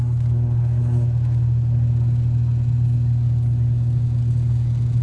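Turboprop airliner's engine and propeller running, heard from inside the cabin beside the propeller: a loud, steady low drone.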